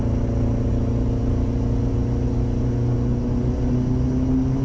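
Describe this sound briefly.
Kawasaki Ninja sport bike engine running at highway speed over a steady rush of wind on the microphone.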